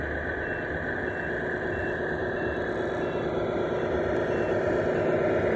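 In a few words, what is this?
RC truck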